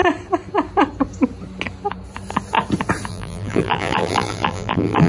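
People laughing hard in short, breathless, cackling bursts, many of them sliding down in pitch, with a steady low hum underneath.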